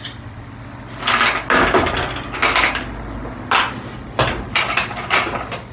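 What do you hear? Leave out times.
Metal bar-type ceiling register clattering and knocking as it is handled and pushed up into the duct opening: a string of sharp metallic clicks and knocks.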